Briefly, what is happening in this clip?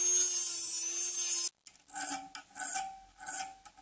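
Dremel rotary tool with a small abrasive disc running steadily against a thin metal key blank.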